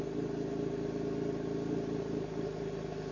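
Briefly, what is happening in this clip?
BMW E90's N52 inline-six cold-starting through a BMW Performance Exhaust with the factory resonator: the starter cranks briefly, the engine catches and settles into a loud, steady, raised cold idle at the tailpipes.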